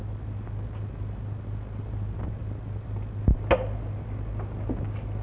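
Steady mains hum and hiss of an old film soundtrack, with one sharp knock about three seconds in, followed by a brief falling tone.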